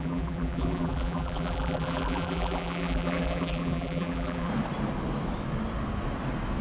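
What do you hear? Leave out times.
Steady low rumble and road noise of a vehicle in motion.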